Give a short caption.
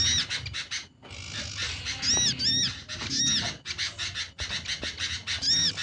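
Bird-lure recording of small garden birds calling together, a mixed track of spiderhunter, prinia and bulbul calls.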